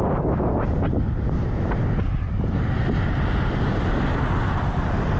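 Heavy wind buffeting the microphone of a moving bicycle rider, steady throughout, over the running noise of a double-stack container freight train rolling past alongside.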